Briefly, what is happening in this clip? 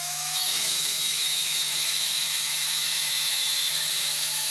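Angle grinder running continuously against scrap sawmill saw steel, grinding and cutting the metal.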